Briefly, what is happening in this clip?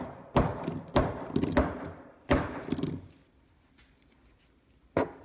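A screwdriver jabbed repeatedly into a smartphone's shattered glass screen: a few lighter, irregular knocks.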